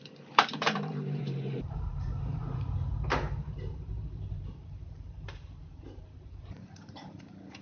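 Corrugated cardboard box being handled on a wooden table: a sharp knock about half a second in and a lighter tap a few seconds later, over a low rumble of handling.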